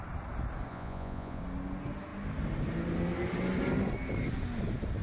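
A car driving close by, its engine note steady and then rising a little about three seconds in, over heavy wind rumble on the microphone.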